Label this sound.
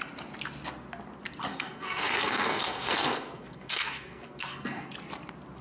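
slurping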